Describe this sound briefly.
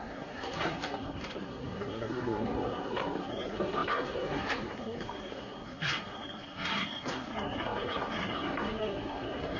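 Small battery-electric miniature railway locomotive running on its narrow track: a steady mechanical running noise with a thin steady whine.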